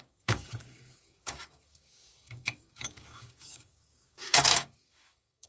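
A handful of sharp metallic clinks and knocks as steel valve-seat countersink cutters and their pilot rod are handled in a wooden case and set against the cylinder head, the loudest knock about four and a half seconds in.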